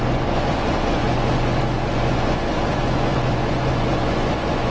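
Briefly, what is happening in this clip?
Large 608 kVA diesel generator engine running steadily.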